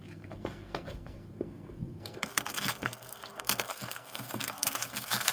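Clear plastic shrink-wrap being torn and peeled off a cardboard box, crinkling. Only faint light clicks for the first couple of seconds, then dense crackling from about two and a half seconds in.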